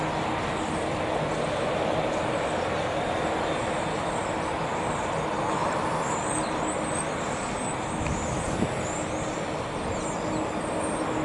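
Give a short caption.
Boeing 787 airliner on final approach.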